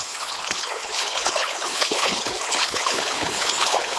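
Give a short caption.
Irregular crunching footsteps on loose river pebbles, with small splashes, over the steady rush of a shallow river.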